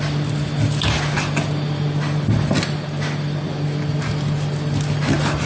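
Kitchen knife slicing thin slices off a raw pork joint on a wooden cutting board: faint strokes through the meat with a few light knocks of the blade on the board, the loudest about two seconds in. A low steady hum runs underneath.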